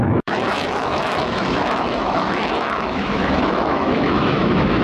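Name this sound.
jet engine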